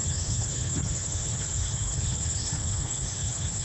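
Forest insects droning, a steady high-pitched single tone, with short chirps breaking in a few times over a low rumble.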